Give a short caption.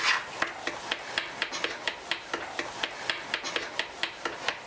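Edge of a plastic card chopping and scraping a crushed pill into powder on a hard tabletop.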